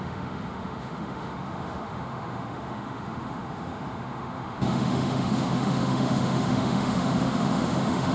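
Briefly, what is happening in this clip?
Farm tractor pulling a rotary mower through pasture grass, its engine running steadily.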